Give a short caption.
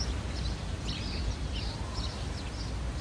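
Outdoor ambience of small birds chirping, with many short high chirps and a few brief whistled notes throughout, over a low steady rumble.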